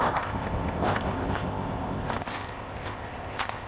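Footsteps crunching on a dirt and gravel surface, a few steps about half a second apart, with an abrupt break a little past halfway and a couple more steps near the end.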